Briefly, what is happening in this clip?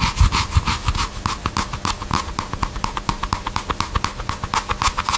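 A few short, crisp swishes like banknote paper being handled, over a low steady hum.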